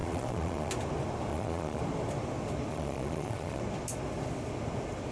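Interior running noise of a JR Hokkaido limited express train in motion: a steady rumble of wheels on rail, with two short clicks, one about half a second in and one about three and a half seconds in.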